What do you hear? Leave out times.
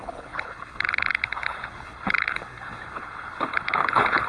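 Kayak paddle strokes in calm water.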